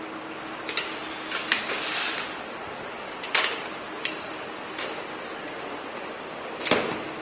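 Hard plastic inspection-camera housings clicking and knocking as they are handled, with a louder knock near the end, over a steady hum.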